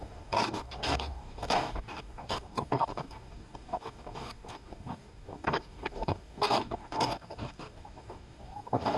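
Wooden shipping crate being pried and knocked apart: a string of loud, irregular sharp knocks and bangs, about a dozen, with short gaps between them.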